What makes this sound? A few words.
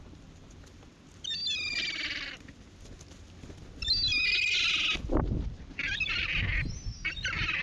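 gull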